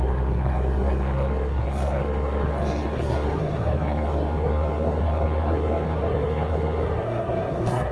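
Cab noise of a MAN TGX 500 hp semi-truck under way: the steady low drone of its straight-six diesel mixed with tyre and road noise, easing a little about seven and a half seconds in.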